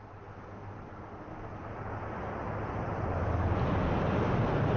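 Street vehicle rumbling, growing steadily louder as it approaches, with a low hum underneath.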